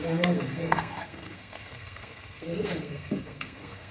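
Puris deep-frying in hot oil in a kadai, the oil sizzling steadily. A few sharp clicks of the spatula against the pan come as the puris are turned.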